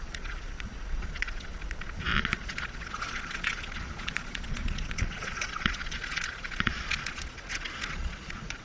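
Water splashing and dripping close around a sea kayak being paddled, with many small, quick splashes, over a low wind rumble on the microphone.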